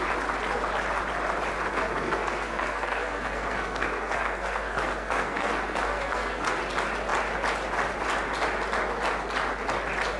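A large audience applauding steadily, many hands clapping at once; the clapping eases off near the end.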